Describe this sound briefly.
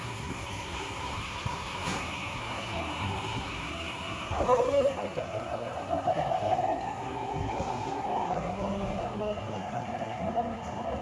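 JR West 207 series electric commuter train pulling out and accelerating away.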